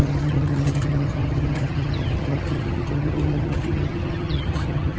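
Outdoor ambience: a steady low rumble of distant road traffic, with a faint hum for a couple of seconds in the middle and a few short, high, falling chirps.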